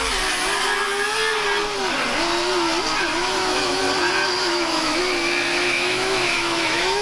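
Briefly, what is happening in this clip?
Air-powered die grinders with abrasive discs grinding paint off a truck's steel body, their whine wavering up and down in pitch and dipping briefly a few times as the discs bear on the metal.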